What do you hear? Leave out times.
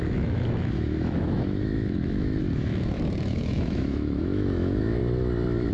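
Pit bike engine under race throttle, heard from the rider's own helmet camera, its pitch rising and falling again and again as the throttle opens and closes.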